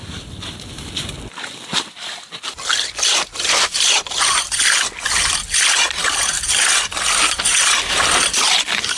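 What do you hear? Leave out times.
Hand ice saw cutting through lake ice.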